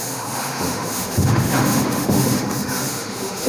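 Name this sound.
whiteboard eraser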